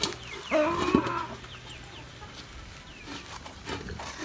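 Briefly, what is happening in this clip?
Chickens clucking.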